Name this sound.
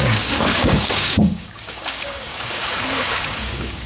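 water pouring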